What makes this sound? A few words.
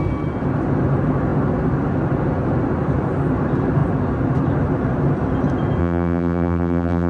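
airliner cabin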